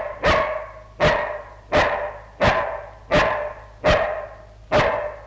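A black Labrador barks nine times at an even pace, about one bark every two-thirds of a second. He is a trained performing dog counting out his answer to an arithmetic question, one bark per unit.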